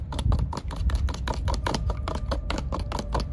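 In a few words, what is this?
cutting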